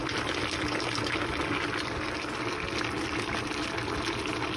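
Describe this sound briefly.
Pot of mackerel and radish braise simmering, a steady bubbling, with a few sharp clicks of metal tongs against the pot.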